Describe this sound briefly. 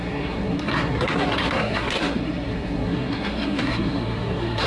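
Komatsu PC45 mini excavator's diesel engine running steadily while the bucket digs.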